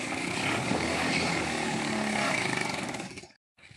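Homemade 125cc mini jeep's engine running steadily as it drives along a muddy dirt track. The sound cuts off suddenly about three and a half seconds in.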